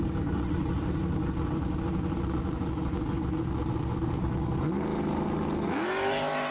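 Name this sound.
car engine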